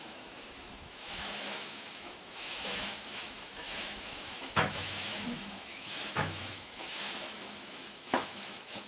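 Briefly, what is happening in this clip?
Dry hay rustling in repeated swishes as it is gathered and stamped down into a wooden crate for baling, with scattered sharp knocks.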